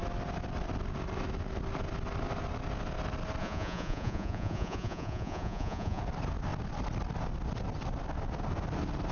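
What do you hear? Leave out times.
Subaru WRX STi's turbocharged flat-four engine running hard on track, its pitch climbing several times as it accelerates through the gears, over heavy wind and road noise.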